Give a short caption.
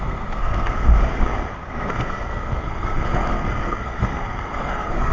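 Rushing water of a river rapid under a raft, with low rumbling on the microphone.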